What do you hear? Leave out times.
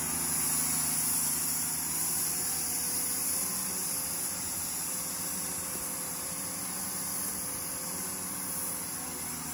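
Tracked drilling rig's engine running steadily while its hydraulics swing the drill mast upright, the engine note shifting a few times under the changing load.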